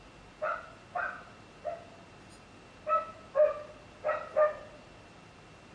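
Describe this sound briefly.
A dog barking in short runs of two to four barks, about a dozen barks in all.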